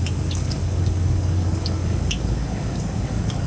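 Hot oil frying cauliflower pakoras in a kadhai, sizzling faintly, with scattered sharp crackles and drips as the fritters are lifted out on a wire skimmer. A low steady hum runs underneath.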